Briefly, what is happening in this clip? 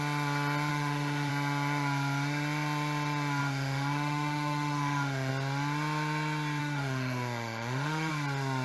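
Stihl 660 two-stroke chainsaw running at full throttle while ripping lengthwise through a log on a chainsaw mill.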